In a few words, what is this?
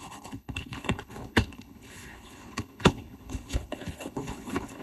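cardboard box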